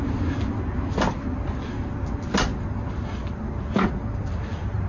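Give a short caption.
HEMA sabre tip striking a homemade standing target in repeated extension thrusts.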